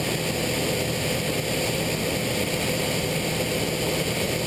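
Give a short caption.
Single-engine light aircraft's piston engine and propeller running at a steady drone, heard from inside the cockpit. The pitch and loudness hold constant.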